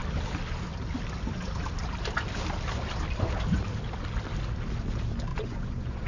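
Wind rumbling on the microphone over the steady wash of sea water, with scattered short clicks and small splashes.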